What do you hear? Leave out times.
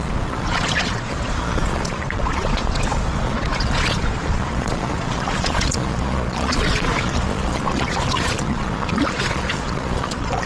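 Kayak paddle strokes on calm water: the blades dip and pull on alternate sides.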